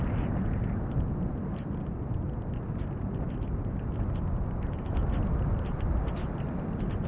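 Storm wind buffeting the GoPro's microphone in a steady low rumble, with many small ticks of heavy rain striking the camera.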